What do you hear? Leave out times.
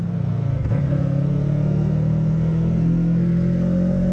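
Onboard sound of a 2017 Kawasaki Ninja 650's parallel-twin engine through an Arrow full-system exhaust, running at steady cruising throttle in fifth gear, with heavy wind rumble on the microphone.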